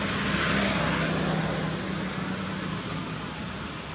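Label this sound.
vehicle engine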